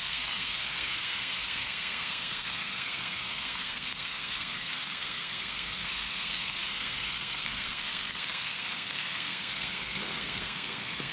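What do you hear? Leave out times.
Pieces of lobster meat sizzling on a hot electric griddle.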